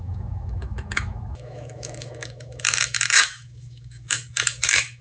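Resin 3D-print support structures being snapped and peeled off a printed sphere by hand: two loud clusters of crackling snaps, about three seconds in and again at about four and a half seconds.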